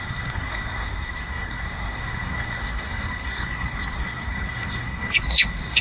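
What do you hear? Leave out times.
Common linnets calling.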